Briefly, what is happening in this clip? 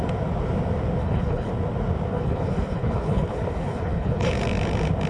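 Steady wind rush and drone of a Hobbyking Cloudsurfer RC plane's electric motor and APC 8x4 propeller in flight, picked up by a camera mounted on the plane.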